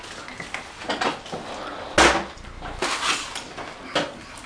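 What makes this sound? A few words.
baby bouncer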